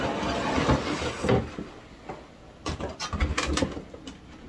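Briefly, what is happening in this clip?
Cardboard box and clear plastic blister tray being handled.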